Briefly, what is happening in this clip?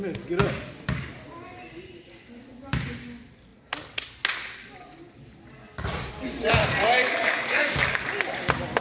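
A basketball bouncing on a hardwood gym floor, repeated thuds as a player dribbles at the free-throw line, with spectators' voices chattering in the background.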